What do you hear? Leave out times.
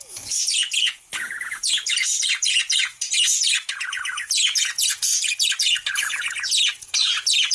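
Budgerigars warbling and chirping in fast, dense chatter.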